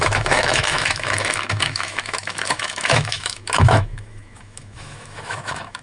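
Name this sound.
plastic packaging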